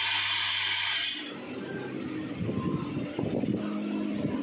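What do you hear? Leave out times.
Vibratory bowl feeder running: a steady electric hum under a loud hiss of small parts rattling in the steel bowl.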